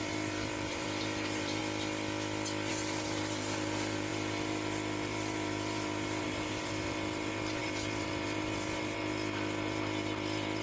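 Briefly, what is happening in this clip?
Pressure washer running steadily: a constant machine hum under the hiss of the water jet spraying.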